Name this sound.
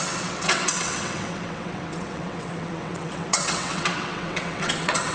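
roller shutter door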